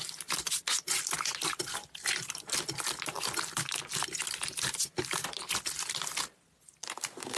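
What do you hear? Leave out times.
Hands pressing, kneading and squishing slime, giving dense crackling, crinkling and popping.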